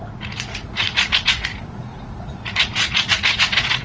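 Pills rattling inside plastic prescription bottles as they are shaken, in two bursts of rapid rattling, the second near the end.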